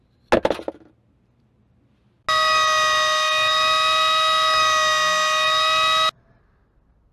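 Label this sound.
thickness planer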